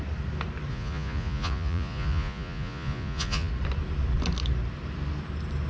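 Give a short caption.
Small metal bicycle brake parts and tools being handled, giving light, irregular clicks and taps over a steady low hum.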